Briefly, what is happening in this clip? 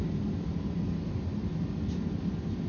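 Airbus A380's four jet engines spooling up to takeoff power, heard from inside the cabin as a loud, deep rumble during the takeoff roll.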